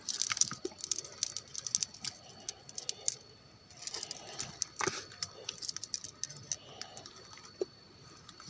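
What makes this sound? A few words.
leaf rustling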